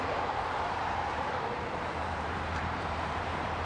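Steady outdoor background noise with a low hum underneath, of the kind that road traffic makes.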